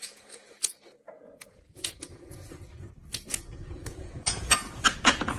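Plastic-wrapped packets crinkling and small toiletries clicking against each other as they are handled and packed into a mesh storage bag. The sharp crackles come in a loose string and grow busier in the second half, over a low rustle of the bag.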